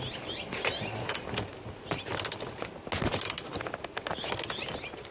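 Ratchet wrench with a 10 mm socket clicking in short irregular bursts while tightening a car battery's terminal clamp nut.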